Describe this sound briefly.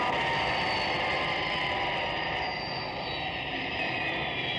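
Thunderbird 1's jet engines during a vertical landing.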